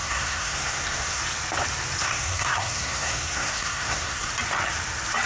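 Metal spatula stirring ground spices and fried onions in hot oil in a pan: a steady sizzle with short scrapes of the spatula against the pan every second or so.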